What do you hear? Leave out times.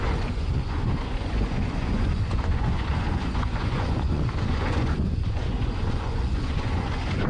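Wind buffeting the microphone while a mountain bike is ridden on a dirt trail, with tyre and trail noise and a few sharp knocks from bumps.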